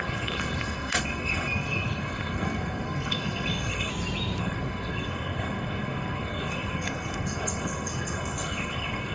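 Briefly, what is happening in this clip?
Small birds singing in the woods, series of quick, high repeated chirps, over a faint steady tone.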